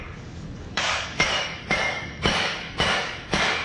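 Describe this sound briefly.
Hammer blows on a steel punch driving the long hex shaft out of a disc mower's stacked drive pods.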